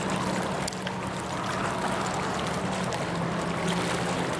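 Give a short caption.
A steady low engine hum over wind and water noise.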